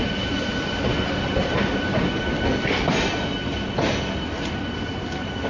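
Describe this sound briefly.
MEMU electric train coaches running past at close range, with wheels clacking irregularly over rail joints and points over a steady rumble.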